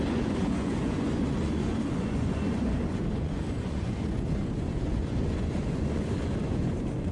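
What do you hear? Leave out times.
Cars of a mixed freight train rolling steadily past.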